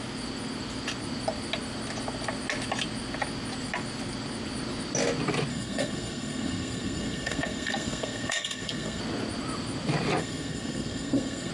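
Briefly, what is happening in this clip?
Scattered sharp plastic clicks and knocks as AA batteries are fitted into the battery compartment of a cheap plastic shooting chronograph, irregular and spread out.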